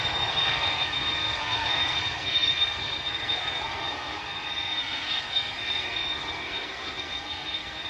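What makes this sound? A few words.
jet airliner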